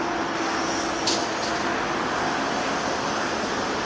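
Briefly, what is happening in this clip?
Steady noise of motorway traffic mixed with running diesel engines of heavy earthmoving machinery.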